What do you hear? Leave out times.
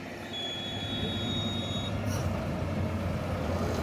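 Farm machinery running steadily: the diesel drone of a stationary forage baler-wrapper and its conveyor as chopped grass is tipped into its hopper from a silage trailer.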